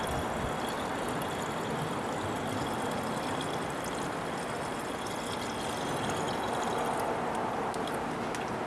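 Engine coolant pouring in a steady stream from a plastic jug into a pickup truck's coolant overflow tank as it fills.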